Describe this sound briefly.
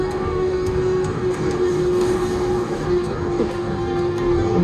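Ford F-550 running its Switch-N-Go hydraulic hoist while it tilts the loaded body: a steady droning whine that sags slightly in pitch under load.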